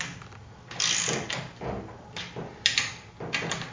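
Socket ratchet wrench clicking in a series of short strokes as the propeller hub bolts are snugged down by hand, the loudest stroke about a second in.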